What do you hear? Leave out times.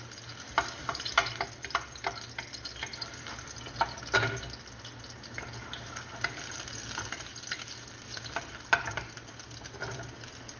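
Sliced onions frying in hot oil in an aluminium pot, sizzling, with a wooden spatula scraping and clicking against the pot as they are stirred.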